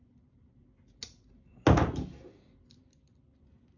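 Folding pocket knives handled on a table: a sharp click about a second in, then a louder thunk, followed by a few faint clicks.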